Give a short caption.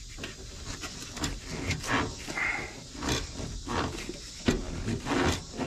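Tight rubber radiator hose being worked and pushed onto a metal radiator outlet neck: irregular rubbing, scraping and knocks.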